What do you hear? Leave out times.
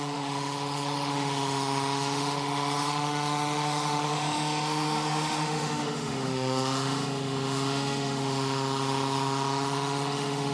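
Engines held at high, steady revs while a pickup truck spins its rear tires in a smoking burnout against a John Deere diesel garden tractor in a tug-of-war.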